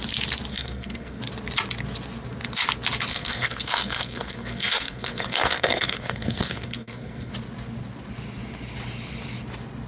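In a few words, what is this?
card pack wrapper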